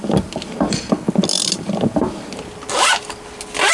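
A socket ratchet tightening a floor bolt, its pawl clicking in short rasping strokes. In the last second or so, a backpack zipper is pulled in quick strokes.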